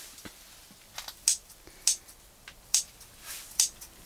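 Scissors cutting food: a series of short, crisp snips, irregularly spaced about once or twice a second.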